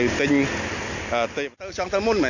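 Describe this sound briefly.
Men talking over steady street-traffic noise.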